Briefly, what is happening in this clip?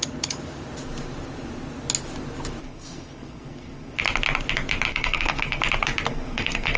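Typing on a Wind Studio Wind X98 keyboard with JWK Hoshizora linear switches, lubed with Krytox 205/105 and filmed.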